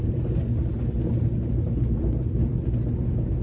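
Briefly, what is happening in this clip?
Car engine running as the car drives over a dirt road, heard from inside the cabin with rumbling road noise.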